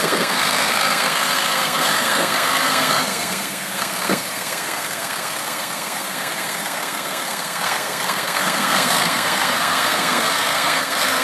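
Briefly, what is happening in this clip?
Diesel engines of a wheeled farm tractor bogged in mud and a crawler dozer hitched to tow it, running steadily.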